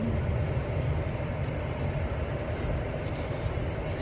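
Car air conditioning blowing steadily inside the car cabin, over the low rumble of the car on the road.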